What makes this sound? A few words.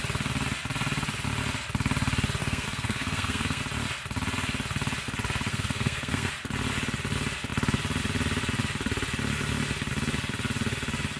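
pellet gun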